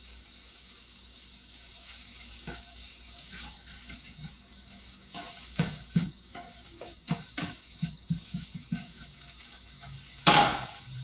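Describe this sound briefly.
Pieces of chicken sizzling in a frying pan, the sizzle growing steadily stronger, with the scattered clicks and scrapes of a plastic spatula stirring them.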